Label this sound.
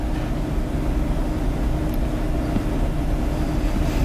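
rumble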